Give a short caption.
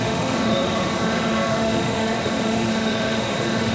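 CNC knife-cutting machine running, its pneumatic oscillating knife cutting circles out of felt sound-insulation cotton: a loud, steady machine drone with a buzz.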